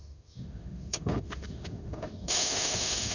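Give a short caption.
A few sharp clicks.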